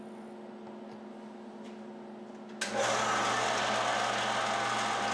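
Small vertical metal-cutting bandsaw: a low steady hum, then about three seconds in a sudden, much louder steady running noise as the saw cuts a short piece off a metal strip.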